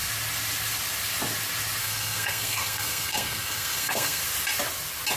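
Chicken pieces frying in their own rendered fat with freshly added ginger in a metal pot, a steady sizzle. From about two seconds in, a spoon stirring the pot knocks and scrapes against its side about six times.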